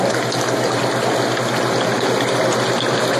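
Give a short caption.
Steady rush and trickle of water circulating in a pumped fish stock tank, with a low steady hum underneath.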